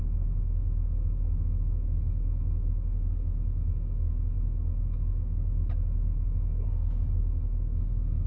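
Excavator's diesel engine idling, heard from inside the cab as a steady low hum, with a few faint light clicks in the middle.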